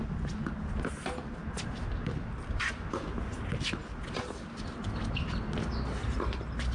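Tennis ball being hit back and forth in a groundstroke rally on a hard court: sharp pops of the ball off racket strings and its bounces on the court, coming every half second to a second or so.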